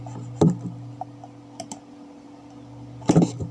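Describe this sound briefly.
Computer mouse clicking.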